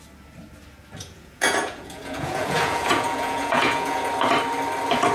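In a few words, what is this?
wooden blocks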